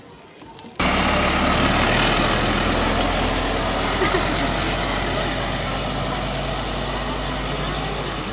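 City bus engine running loud and steady with a low hum as the bus pulls away, starting abruptly about a second in and easing slightly toward the end.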